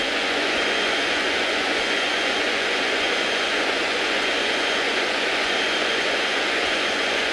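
Steady cabin noise of a Beechcraft Bonanza F33A's engine and propeller at climb power just after takeoff: an even hiss with a faint high steady whine.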